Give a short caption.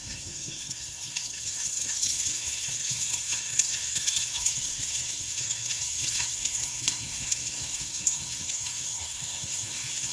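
Oil sizzling in a non-stick frying pan as pieces of methi muthiya dough (fenugreek, gram and rice flour) are laid in one by one to shallow-fry.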